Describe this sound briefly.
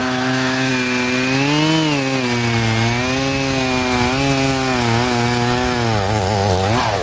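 Stihl two-stroke chainsaw running at full throttle as it cuts down into lake ice. Its pitch sags under the load.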